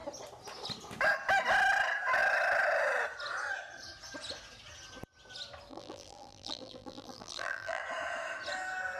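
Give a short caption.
Fighting-breed roosters crowing.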